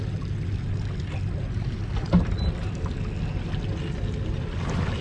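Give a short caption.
Boat engine running with a steady low hum.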